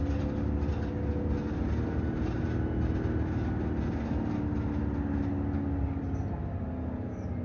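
Cummins ISL diesel engine and Allison EP50 hybrid drive of a New Flyer DE60LFR articulated bus running under way, heard from inside the cabin: a steady engine and drive hum whose pitch sinks a little near the end.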